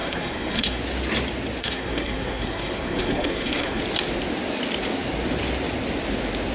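Dry twigs and sticks being handled and broken, with three sharp snaps about a half, one and a half and three and a half seconds in over a light rustle and a low steady rumble.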